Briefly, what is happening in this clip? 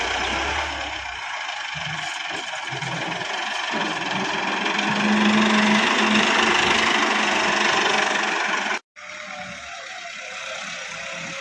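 Tractor diesel engine working under load as its front blade pushes soil. The engine note builds and stays loud.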